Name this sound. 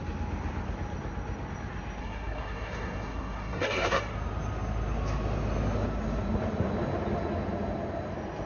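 vehicle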